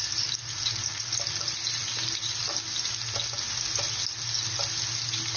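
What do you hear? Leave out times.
Sliced onions sizzling in hot oil in an aluminium pot, a steady frying hiss.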